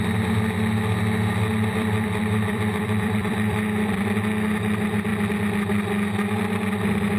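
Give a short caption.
DJI Flame Wheel F450 quadcopter's four brushless motors and 8-inch propellers humming steadily, heard from the GoPro mounted on the frame, with brief small shifts in pitch as the motors adjust their speed.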